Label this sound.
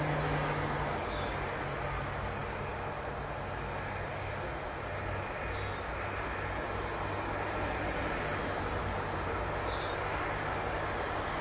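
engine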